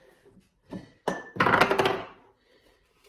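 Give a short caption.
Kitchen clatter of tea being made: a ceramic mug, a spoon and other items knocked and set down on a wooden worktop, with short rustles. The sounds come in scattered bursts.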